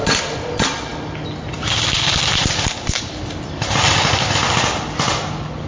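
Airsoft guns firing: two sharp single shots in the first second, then bursts of rapid automatic fire near the middle and again around four seconds in, with a couple more single snaps near the end.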